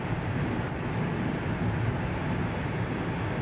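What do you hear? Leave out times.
Steady low drone of running air-conditioning plant machinery.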